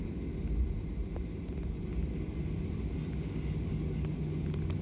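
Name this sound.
jet airliner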